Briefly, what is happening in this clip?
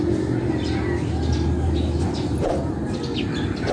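Outdoor garden ambience.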